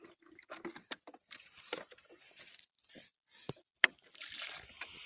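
Hand sloshing and squelching through a shallow muddy puddle, a run of irregular wet slaps and clicks, with one sharp click about three and a half seconds in.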